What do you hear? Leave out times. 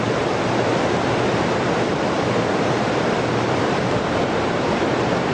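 Steady, even rushing noise with no breaks or changes: the air-handling and ventilation roar of a large assembly hall.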